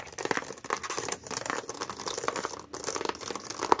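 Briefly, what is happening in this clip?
Rapid ASMR scratching with the backs of fingernails across a surface.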